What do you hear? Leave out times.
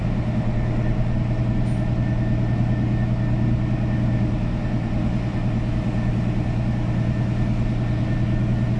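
Mercedes-Benz Citaro O530G articulated city bus heard from inside the passenger cabin while driving.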